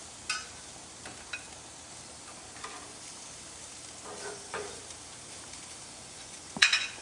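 Fish patties sizzling on a hot barbecue grill, with scattered scrapes and clinks of a metal spatula on the grate. The loudest, a sharp clank, comes about six and a half seconds in.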